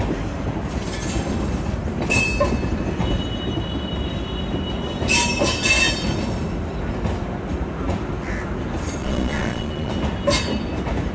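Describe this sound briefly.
Passenger train running on the rails: a steady low rumble with frequent sharp clicks and knocks from the wheels and couplings.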